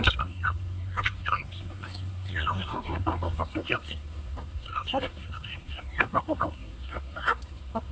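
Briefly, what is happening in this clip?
Chickens, a rooster and hens, clucking in many short, overlapping calls as they are hand-fed cooked rice, with a few sharp clicks standing out.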